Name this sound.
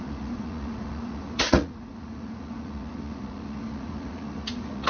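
crossbow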